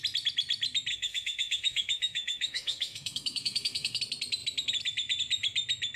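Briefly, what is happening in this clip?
Fischer's lovebird giving a long, rapid rattling chatter.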